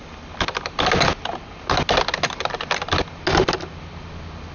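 Typing on a computer keyboard: short irregular runs of keystrokes with brief pauses between them.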